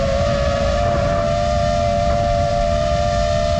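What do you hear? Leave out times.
Brushless motors and propellers of a Nazgul F5D five-inch FPV quadcopter whining steadily in slow cruise, picked up by the GoPro mounted on it, with a rough low rumble underneath.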